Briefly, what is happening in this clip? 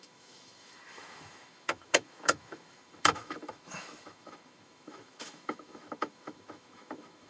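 Hand screwdriver backing out the factory radio's mounting screws in a car dashboard.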